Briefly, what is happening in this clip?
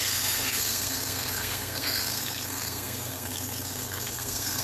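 Ribeye steak sizzling in hot butter in a cast-iron skillet, a steady frying hiss.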